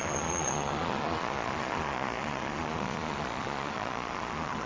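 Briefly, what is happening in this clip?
Steady city road traffic noise from cars and trucks.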